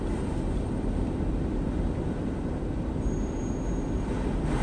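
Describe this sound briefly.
Freight train of autorack cars rolling past with a steady noise of steel wheels on rail.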